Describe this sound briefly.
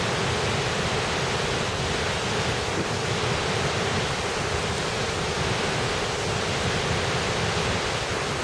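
Sekinoo Falls, a wide waterfall dropping in several streams over a rock ledge into a pool, making a steady, even rush of falling water.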